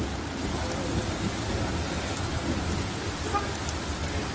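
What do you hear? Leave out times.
Heavy rain falling steadily in a thunderstorm.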